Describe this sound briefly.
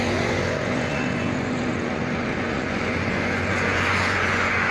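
Highway traffic going past: continuous tyre and engine noise.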